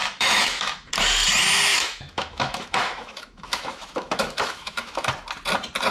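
Cordless drill backing out screws from a robotic pool cleaner's plastic housing: one burst ending just at the start and a second, longer one about half a second in, its whine rising as it speeds up. Then light clicks and knocks of the plastic housing being handled.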